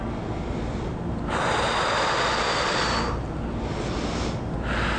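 A woman breathing audibly through the nose while holding a yoga pose: one long breath of nearly two seconds, then a shorter, quieter one near the end.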